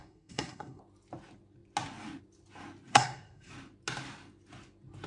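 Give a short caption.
A utensil tossing pasta salad in a large bowl: irregular clacks and scrapes against the bowl and the pasta.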